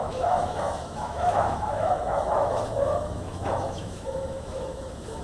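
Short animal calls repeating irregularly, about two or three a second, growing fainter in the second half.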